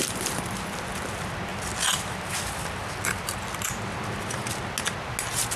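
Dry leaf litter and twigs rustling and crunching under a person's knees and gloved hands on the forest floor, with a short crunch at the start and another about two seconds in, then a string of sharp little snaps and clicks.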